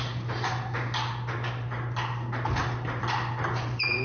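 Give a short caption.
Table tennis rally: the celluloid/plastic ball clicks in quick succession off the bats and the table.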